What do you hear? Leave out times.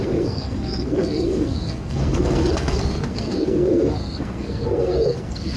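Domestic pigeons cooing over and over in a crowded flock, low throaty coos overlapping one another.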